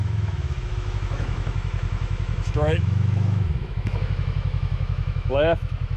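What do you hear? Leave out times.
Kawasaki Teryx KRX side-by-side's engine running at low revs, with the revs rising and falling as it crawls down a rocky creek ledge.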